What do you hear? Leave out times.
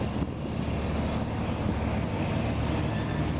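Passenger train coaches rolling through a station: a steady rumble of wheels on the rails.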